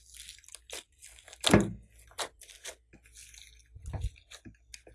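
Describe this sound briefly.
Hands kneading and squeezing glossy slime packed with foam beads and glitter: an irregular run of sticky clicks, pops and crunchy crackles, with a few louder crackly squeezes.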